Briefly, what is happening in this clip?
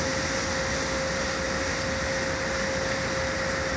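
Sightseeing river boat's engine running under way: a steady drone with a constant hum over an even wash of noise.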